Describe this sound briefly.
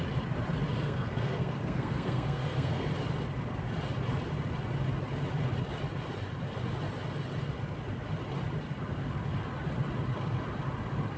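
Steady drone of a car driving at highway speed, heard from inside the cabin: engine and tyre noise on asphalt.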